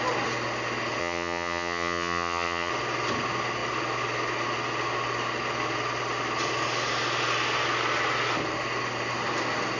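Pacific Tri-Arco 35-6 hydra-mechanical press brake running at rest, a steady machine hum with even noise above it; it briefly grows a little brighter about six and a half seconds in.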